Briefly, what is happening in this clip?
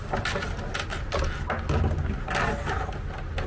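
Coiled cables and plastic remote handsets being handled on a desk: irregular clicks, knocks and rustles over a low steady hum.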